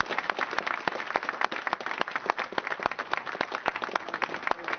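Audience applauding: many hands clapping in a dense, steady patter for a speaker who has just finished.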